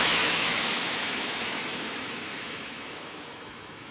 Sound effects > Vehicles
Car passing by in stereo from left to right.